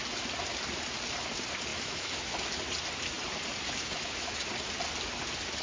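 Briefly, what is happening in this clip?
Heavy rain falling steadily: a dense, even hiss with individual drops ticking through it.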